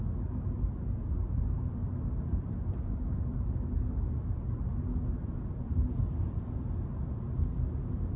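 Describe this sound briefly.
Road and engine noise inside the cabin of a Hyundai HB20 1.6 while driving: a steady low rumble from its four-cylinder engine and tyres, with a faint hum.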